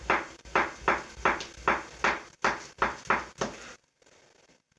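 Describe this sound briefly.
Kitchen knife chopping sausage on a plastic cutting board.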